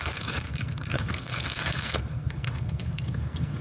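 Clear plastic packaging of a sticker book being torn open and crinkled by hand, with irregular rustling and small crackles, busiest in the first two seconds and then thinning to occasional crinkles.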